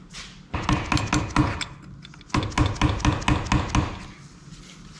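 Small hammer tapping a chisel against the locking tab washer on a motorcycle clutch nut, bending the safety tabs away from the nut. Two quick runs of sharp taps: about five, then about eight.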